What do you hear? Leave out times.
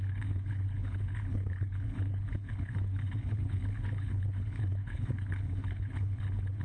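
Loud, steady low rumble of wind and riding vibration picked up by a bicycle-seat-mounted GoPro Hero 2 action camera while the bike rolls along at speed, with no let-up.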